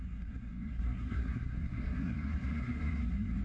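Triumph TT600 sports bike's inline-four engine pulling at road speed, heard from the rider's seat with wind rumble on the microphone. The engine note climbs steadily, then drops about three seconds in.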